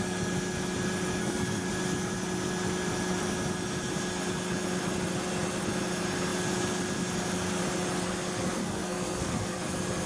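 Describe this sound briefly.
ASAP Beaver SS ultralight aircraft's engine and propeller running steadily at constant power, a loud even drone with a low hum over a wide rushing haze.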